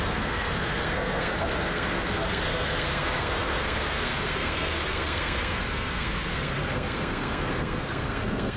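Steady engine and road noise heard from inside a moving city bus.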